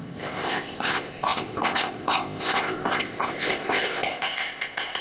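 Plastic plate knocked and tapped repeatedly against a plastic mixing bowl as flour is tipped and shaken out of it onto sugar: a quick, uneven run of light knocks that grows sharper near the end.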